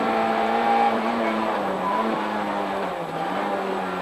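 Rally car engine heard from inside the cockpit, running hard with a steady note. Its pitch dips briefly about halfway through, then falls lower over the last second.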